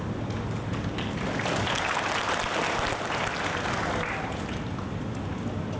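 Audience applauding in a large hall, swelling about one and a half seconds in and dying away a couple of seconds later.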